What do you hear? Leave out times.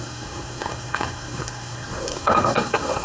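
Diced onion and garlic sizzling softly in a frying pan while a wooden spoon stirs and scrapes.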